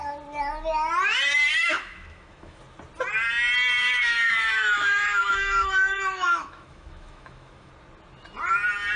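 Domestic cat yowling in long, drawn-out meows. The first rises in pitch and breaks off about one and a half seconds in, a longer steady one of about three seconds follows in the middle, and a third starts near the end.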